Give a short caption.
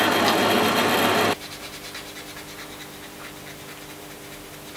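Bandsaw running as a small block of wood is fed into the blade.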